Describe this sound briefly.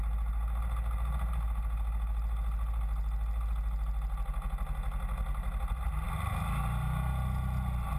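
Kawasaki Ninja 250 motorcycle engine running under way, with heavy wind rumble on the microphone.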